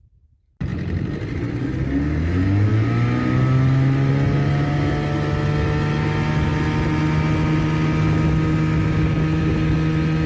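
Evinrude 4.5 hp two-stroke outboard motor coming in suddenly about half a second in, rising in pitch as it speeds up over the next two seconds or so, then running steadily under way.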